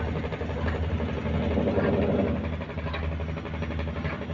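Wooden fishing boat's inboard diesel engine running steadily, a low hum with a rapid, even pulse, as the boat gets under way.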